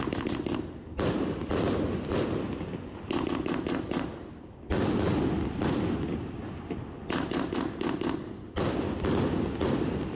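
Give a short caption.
A 100-shot firework cake firing in rapid volleys.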